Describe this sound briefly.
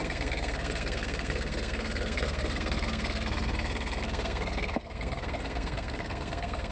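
Isuzu 100 hp marine diesel engine running steadily, heard close up in the open engine compartment.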